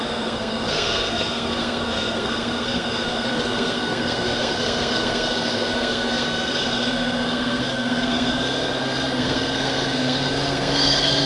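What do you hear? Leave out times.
Electric motors and propellers of an FPV aircraft whining steadily, picked up by its onboard camera.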